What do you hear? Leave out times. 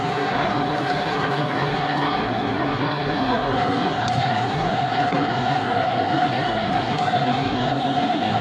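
Steady drone of heavy steel-plant machinery.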